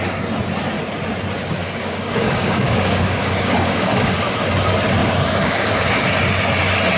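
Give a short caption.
Kubota combine harvester running while harvesting corn.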